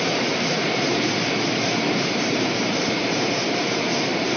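Automatic car wash heard from inside the car: water jets and wash equipment spraying and rushing against the windows and body, a steady loud rush.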